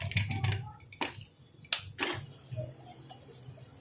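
Aluminium pressure cooker lid being fitted and locked by its handle: a few sharp, separate metallic clicks and knocks.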